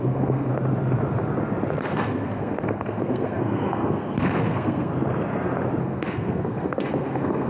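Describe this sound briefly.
Fireworks display.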